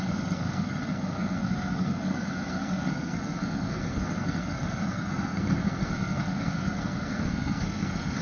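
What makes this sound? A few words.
combine harvester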